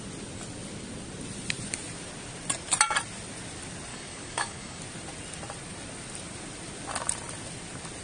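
Handling of a wooden cutting board and cookware on a rock: a cluster of knocks about three seconds in as the board is set down, then lighter clacks near the end as meat pieces go into a small metal pot, over a steady background hiss.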